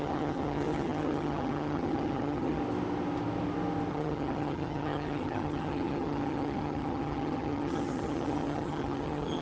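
Cabin of a Gillig Advantage transit bus with a Cummins ISM diesel engine: steady engine and drivetrain hum with a constant whine, the engine note dropping to a deeper rumble about five and a half seconds in.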